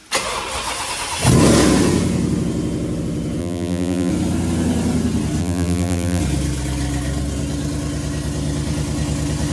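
Whipple-supercharged Ford Coyote V8 in an F-150 cranking on the starter for about a second, then catching with a loud rev flare and settling into a steady idle.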